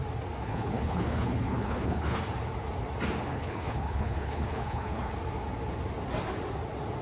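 Steady urban street ambience with a continuous low rumble of traffic, with a few faint clicks.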